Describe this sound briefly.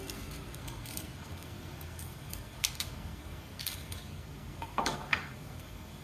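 Small pruning shears snipping several times, a series of short sharp clicks.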